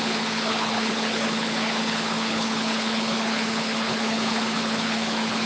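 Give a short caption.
Steady low electrical hum over a faint even hiss.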